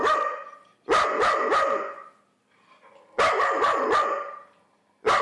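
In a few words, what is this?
dog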